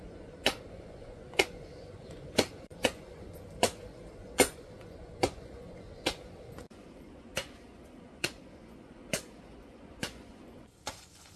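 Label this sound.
chopping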